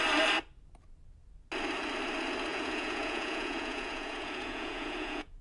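Kaito Voyager Pro KA600L portable radio's speaker tuned down the FM band. The station's audio cuts off about half a second in, and after a second of muting comes steady FM static hiss between stations, which mutes again near the end.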